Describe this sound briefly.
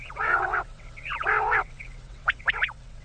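Quail calling over and over.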